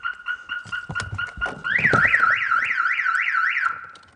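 Retrofitted car alarm siren going off: first a rapid, steady-pitched beeping, then about two seconds in a warbling siren that sweeps up and down about three times a second, cutting off a little after four seconds as the alarm is disabled. Knocks and clunks from handling under the dashboard sound beneath it.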